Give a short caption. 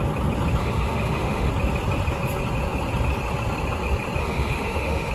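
2008 Scania P380 8x4 dump truck's diesel engine idling steadily.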